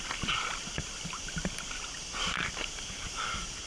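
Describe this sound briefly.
Water splashing and lapping from a swimmer's one-armed strokes, close to a microphone held at the water's surface: irregular small splashes and clicks.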